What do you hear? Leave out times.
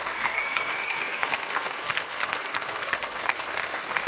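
Grandstand crowd applauding steadily, a dense patter of many hands clapping.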